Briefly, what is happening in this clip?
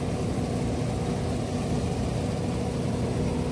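Heavy harvest machinery running steadily at constant speed: a diesel engine drone with a steady hum that does not change.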